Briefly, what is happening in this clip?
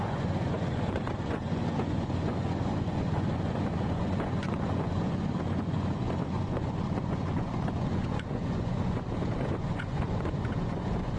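Harley-Davidson V-twin motorcycle engine running steadily at cruising speed, with wind noise over the microphone.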